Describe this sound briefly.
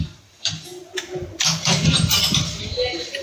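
Irregular metallic clicks and clinks from a lathe's four-jaw chuck being turned by hand and its jaws set with a chuck key.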